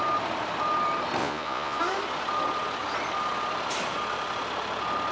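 Large forklift's backup alarm beeping over and over in short even tones while its engine runs under load, carrying a heavy crate. A short knock is heard about four seconds in.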